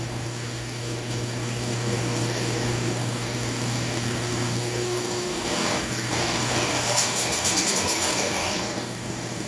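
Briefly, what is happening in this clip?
Hobart meat bandsaw running with a steady motor hum while its blade cuts through a bear carcass. Several bouts of harsher, brighter rasping come as the blade goes through meat and bone.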